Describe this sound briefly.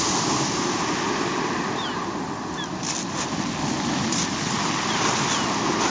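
Sea waves breaking and washing up a pebble beach.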